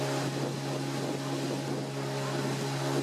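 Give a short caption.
Motor of a small metal river boat running at speed, with water rushing along the hull and wind on the microphone.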